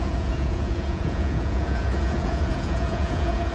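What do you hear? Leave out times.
BNSF intermodal freight train approaching behind its diesel locomotives.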